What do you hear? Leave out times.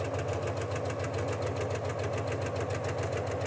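Janome sewing machine with a walking foot running a straight stitch through layered fabric. There are two long runs of rapid, even stitching.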